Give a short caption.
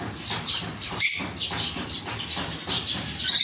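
Sun conures giving repeated short, sharp, high-pitched chirps and squawks, some of them loud.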